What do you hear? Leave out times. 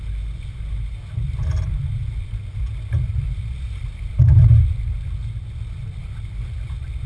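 Wind rumbling on the microphone and water rushing along the hull of a Smaragd keelboat under sail, surging with the gusts, with a few sharp knocks.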